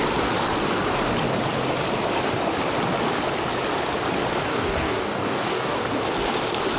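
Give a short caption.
Sea waves washing over shore rocks, a steady rushing of surf with a few brief low thumps.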